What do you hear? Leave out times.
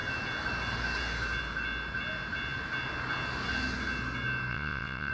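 Railroad crossing bell ringing rapidly and continuously through the crossing's activation, while a light rail train rumbles past.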